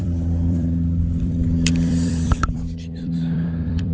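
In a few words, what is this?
engine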